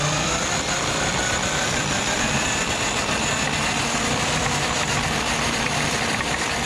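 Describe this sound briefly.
Handheld electric drum auger running as its cable is fed down a grease-clogged kitchen sink drain.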